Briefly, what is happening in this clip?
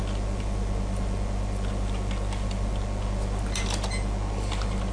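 Computer keyboard keys tapped a few at a time as numbers are typed in.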